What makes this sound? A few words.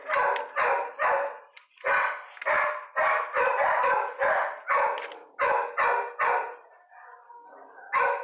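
dog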